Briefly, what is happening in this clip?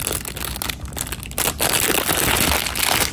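Cellophane shrink-wrap being torn and peeled off a plastic CD jewel case.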